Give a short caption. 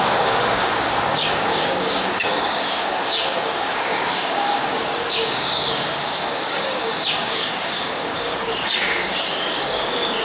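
Blue tit chirping.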